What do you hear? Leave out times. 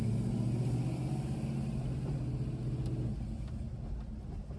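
1970 Dodge Charger's engine heard from inside the cabin, running with a low steady note as the car drives.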